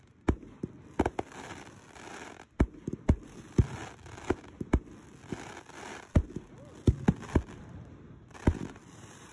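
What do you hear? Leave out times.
Fireworks display.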